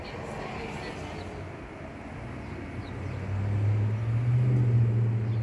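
Low engine rumble of a passing vehicle over street noise, swelling to its loudest about four and a half seconds in.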